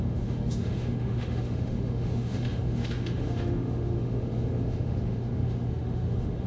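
Nylon flag fabric being handled and worked onto a PVC sail-line pole: a few short rustles and scrapes over a steady low hum.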